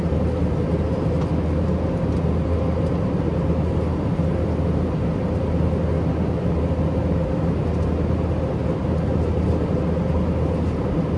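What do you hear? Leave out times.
Steady cabin noise inside an Airbus A320-232 in flight: the low rumble and drone of its IAE V2500 engines mixed with air rushing past the fuselage, with a faint constant hum and no change in level.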